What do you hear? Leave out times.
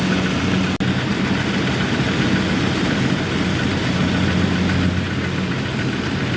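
Kubota ZT155 single-cylinder diesel engine of a two-wheel walking tractor running steadily and loudly under load while the tractor is stuck in mud.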